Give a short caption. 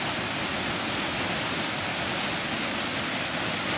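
River waterfall rushing loudly and steadily as whitewater pours over rock ledges.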